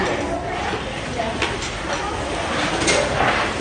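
Background chatter of many people talking at once in a large, echoing hall, with a sharp knock of handled items about three seconds in.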